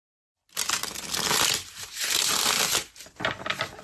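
A deck of tarot cards being shuffled by hand: papery rustling and flicking in three runs, starting about three-quarters of a second in.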